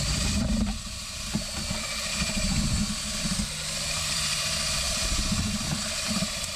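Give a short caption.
Power drill turning a paddle mixer through a thick spackling-paste and latex-paint mud in a plastic bucket, running steadily.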